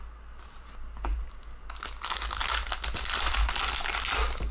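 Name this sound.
card pack wrapper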